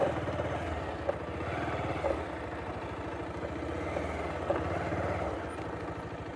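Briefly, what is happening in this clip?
Motorcycle engine running at low speed over a rough, rocky dirt track, with irregular knocks from the bumps.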